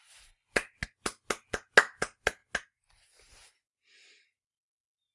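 A run of nine sharp, evenly spaced knocks, about four a second, the sixth the loudest, stopping about three seconds in.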